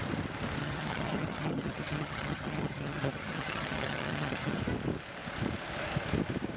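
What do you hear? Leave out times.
Diesel engine of a parked DAF fire engine idling, with uneven low rumbling and street noise over it.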